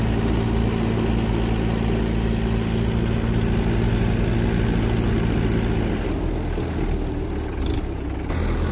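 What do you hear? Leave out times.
Two Mahindra 475 four-cylinder diesel tractor engines running hard under load as they pull against each other in a tug-of-war.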